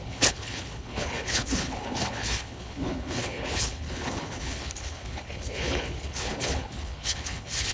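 Magic: The Gathering cards being passed from hand to hand, sliding and flicking against each other: soft, scattered rustles and light clicks, with one sharper click about half a second in.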